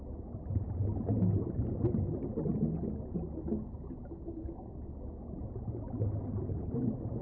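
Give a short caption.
Muffled underwater ambience.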